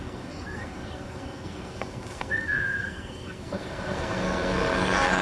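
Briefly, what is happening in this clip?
Outdoor ambience with a few short, scattered bird chirps.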